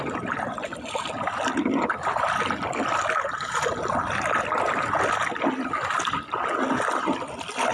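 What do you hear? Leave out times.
Shallow seawater sloshing, trickling and gurgling without a break, with many small uneven splashes as someone wades through it.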